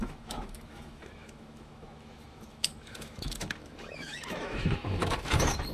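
Light metallic jingling and clicking, then the front door's latch and handle rattling as the door is opened, busiest in the second half.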